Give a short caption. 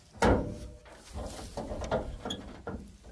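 Hood latch of a 1980s Chevy K30 truck clicking and rattling as it is worked by hand.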